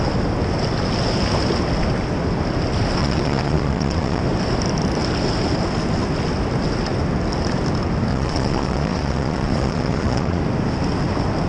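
Steady rushing noise of a fast-flowing river mixed with wind buffeting the camera microphone.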